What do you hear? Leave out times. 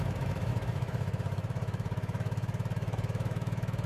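Small engine of a golf cart running steadily while it drives along a road.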